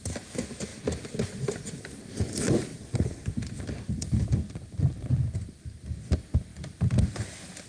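Irregular taps and knocks with low thumps between them, the loudest about one and a half, two and a half and seven seconds in.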